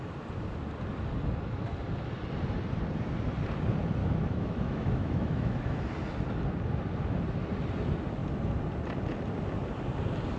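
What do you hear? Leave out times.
Wind buffeting the microphone over a steady low rumble of riding, with three louder hissing swells spread through.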